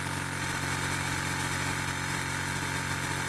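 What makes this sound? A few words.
air compressor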